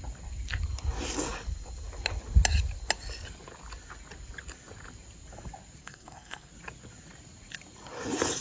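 Close-up eating sounds: chewing a mouthful of rice, with a few sharp clicks of a metal spoon against a ceramic bowl about two to three seconds in. Two short breathy rushes come about a second in and again near the end.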